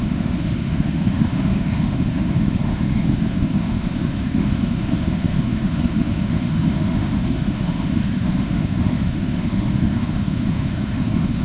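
Steady low rumbling background noise that does not change, with a faint hiss above it and no distinct events.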